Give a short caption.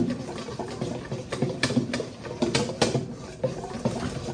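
A wire whisk beating a runny chalk-and-flour mixture in a stainless steel bowl: quick, irregular clicks and scrapes of the wires against the metal.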